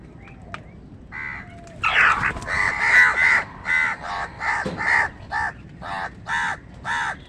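House crows cawing: a loud, overlapping burst of harsh caws from several birds, then single caws about every half second that end shortly before the close.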